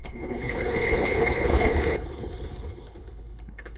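Tilt-head stand mixer running for about two seconds, its motor whirring with a steady whine as the beater creams butter and sugar, then switched off abruptly. A few small clicks follow.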